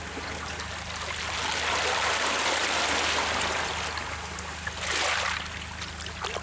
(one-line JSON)
{"title": "Saltdean, East Sussex, UK - Saltdean shoreline", "date": "2015-04-08 10:36:00", "description": "Standing on a rock in the water, at the point where the waves were breaking on the shore, and facing down the beach so that waves approach form the left and fade away from the right.\n(zoom H4n internal mics)", "latitude": "50.80", "longitude": "-0.04", "altitude": "3", "timezone": "Europe/London"}